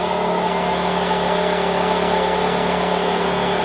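Wen 56203i inverter generator's small four-stroke engine running at a steady, unchanging speed with eco mode off, under the load of a 13,500 BTU portable air conditioner. It makes an even, constant-pitched hum, with the running air conditioner mixed in.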